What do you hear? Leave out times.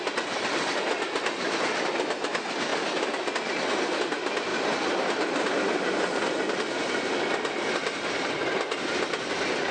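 Loud, steady rumble of freight cars — tank cars, boxcars and covered hoppers — rolling past at speed, the wheels clicking over the rail joints.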